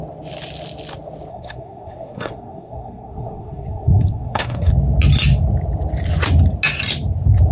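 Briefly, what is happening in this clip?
Sharp plastic clicks and taps as popsicle-shaped plastic molds are opened and handled, coming in three short clusters, with softer squishing and rubbing of the molded slime pieces between them.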